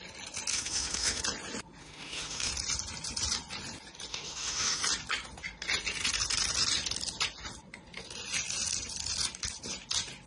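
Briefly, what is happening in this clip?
A knife blade shaving and carving bars of soap: crisp, raspy scraping strokes one after another, with a few sharp clicks as the blade cuts.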